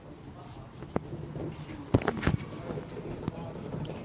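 Handling noise of a camera being picked up and moved: a few sharp knocks and rubs, the loudest cluster about two seconds in, over a low steady background.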